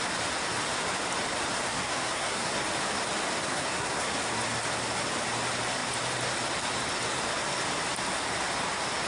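Steady hiss of night-time outdoor ambience, with scattered short, very high-pitched ticks throughout, bunched more closely near the end, and a faint low hum for a couple of seconds midway.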